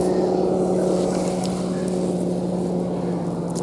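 An engine running steadily, a constant hum that holds one pitch.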